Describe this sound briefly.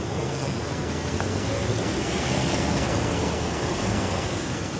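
Steady low rumble and hiss of background noise, with no single clear source standing out.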